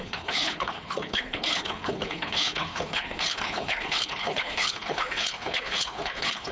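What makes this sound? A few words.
stationary engine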